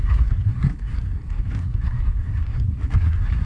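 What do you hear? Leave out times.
Bicycle tyres rolling on a gravel trail under a loud, steady wind rumble on the microphone.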